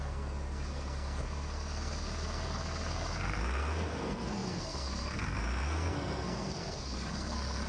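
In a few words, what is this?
truck engine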